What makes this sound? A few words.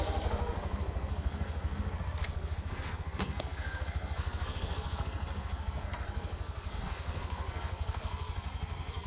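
motorcycle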